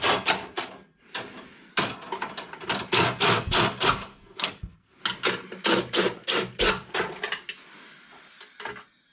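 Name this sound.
scraping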